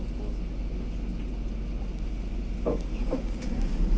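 Cabin noise inside a running MAZ-203 city bus: a steady low rumble, growing a little louder in the last second, with two sharp clicks close together near the end.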